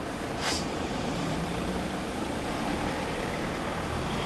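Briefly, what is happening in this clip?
Street traffic.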